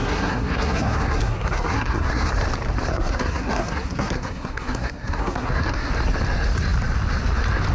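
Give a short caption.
Mountain bike descending a rough trail at speed: wind buffeting the microphone and tyres rumbling over dirt and rock, with frequent sharp clatters and knocks from the bike.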